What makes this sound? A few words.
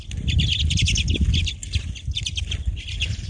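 songbirds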